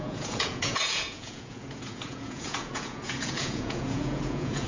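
Clinking and clattering of metal kitchen items, with a cluster of sharp knocks about a second in and several more clinks around three seconds in.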